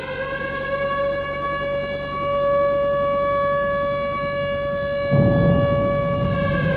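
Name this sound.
siren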